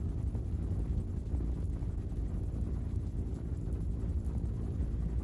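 Bell UH-1 Huey helicopter in flight, heard from on board: the steady, loud drone of its two-bladed main rotor and turbine engine, with wind noise on the microphone.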